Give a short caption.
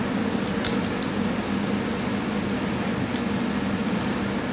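Scattered small metallic clicks and taps of an Allen key and the metal regulator body being handled as the fill-assembly screws are tightened, over a steady low hum.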